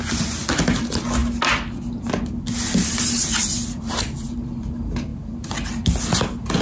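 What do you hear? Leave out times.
Tarot cards being swept and slid across a wooden tabletop and gathered up: a string of short, irregular scraping and rustling sounds with a few light taps.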